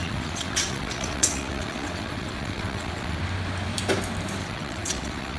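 A few faint clicks and taps of a metal fork against a plate as spaghetti is twirled and eaten, over a steady low room hum.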